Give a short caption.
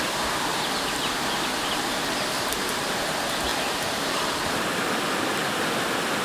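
Steady rushing of a rocky river's rapids.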